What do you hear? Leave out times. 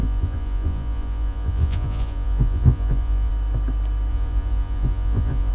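Steady low electrical mains hum from the recording chain, with scattered soft clicks and thumps.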